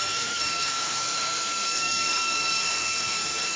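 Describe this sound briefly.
Golconda GS-1503 extended pneumatic die grinder running free.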